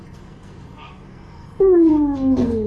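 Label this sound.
animal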